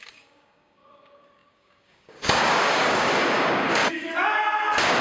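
Gunfire bursts, very loud and dense, starting suddenly about two and a half seconds in after a quiet start. There is a brief break near the end, with shouting in it.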